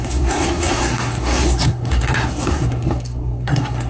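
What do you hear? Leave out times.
Cardboard shipping box being opened by hand: flaps and packing tape rustling and scraping, with scattered small knocks and clicks.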